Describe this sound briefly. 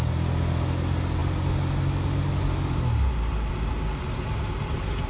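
Car driving, heard from inside the cabin: a steady low rumble of engine and road.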